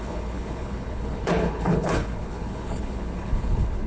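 Plastic food-dehydrator trays sliding along their runners: two short sliding knocks about a second and a half and two seconds in, over a steady low hum.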